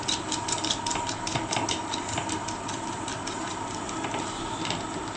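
Small, irregular clicks and scrapes of a screwdriver turning a terminal screw to clamp a wire into a miniature circuit breaker, over a steady background hiss with a faint thin hum.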